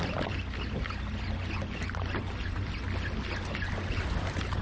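A boat motor runs steadily with a low hum, while water sloshes and splashes against the hull.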